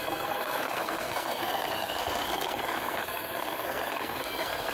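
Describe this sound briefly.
Hard plastic toy truck wheels rolling over rough concrete as a hand pushes the large toy excavator truck along, a steady grinding rattle full of small clicks.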